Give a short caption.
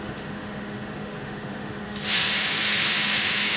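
Steady hum of a standing X10 commuter train.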